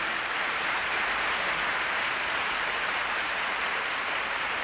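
A large audience applauding steadily, a dense even clapping that cuts off suddenly near the end.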